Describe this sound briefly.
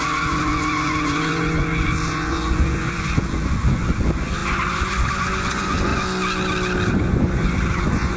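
Nissan Skyline drifting: the engine held at high revs, its pitch wavering up and down, with the rear tyres squealing in long stretches.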